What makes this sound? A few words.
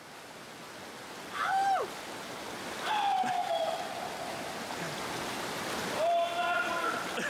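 rushing water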